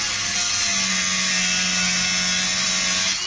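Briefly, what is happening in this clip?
Angle grinder running steadily under load, grinding off the old hinge pins of an aluminium step-bench, its whine shifting slightly as it bites.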